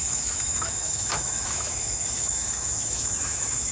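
Steady high-pitched drone of insects calling in the surrounding vegetation, with a low rumble underneath and one sharp tap about a second in.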